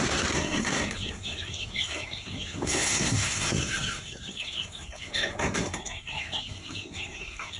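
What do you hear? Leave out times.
Free-range chickens clucking.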